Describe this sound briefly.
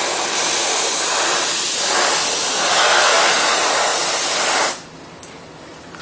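Airbrush spraying leather dye.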